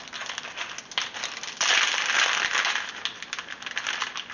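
Plastic wrapper of a pack of sliced cheese crinkling and crackling as it is pulled open, loudest for about a second just under two seconds in.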